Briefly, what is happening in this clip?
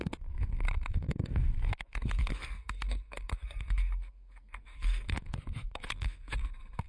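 Camera handling noise on an ATV's frame: dense clicking and rubbing as the mount is fastened.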